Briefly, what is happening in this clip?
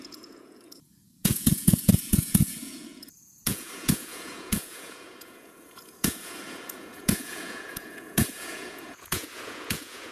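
Beretta 1301 Tactical 12-gauge gas-operated semi-automatic shotgun fired rapidly.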